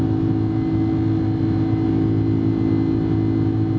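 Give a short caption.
Boeing 747-400's General Electric turbofan engines running at climb thrust just after takeoff, heard from inside the cabin: a loud, steady drone with a strong low hum and fainter high whining tones.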